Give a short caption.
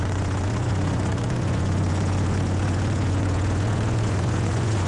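Harley-Davidson Sportster Seventy-Two's 1200 cc V-twin running loud through its pipes at riding speed, its note drifting up and down a little with the throttle. Heavy wind noise on the microphone runs under it.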